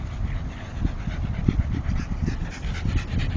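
A dog panting quickly in an even rhythm, several breaths a second, over a low rumble.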